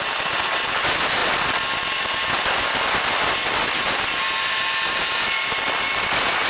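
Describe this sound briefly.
Steady, dense crackling hiss with a few faint high whistling tones: the sped-up ambient sound of a time-lapse recording at a harbour quay.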